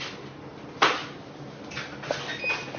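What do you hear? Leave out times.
Knocks and clatters of a baking tray and built-in oven being handled as scones are taken out.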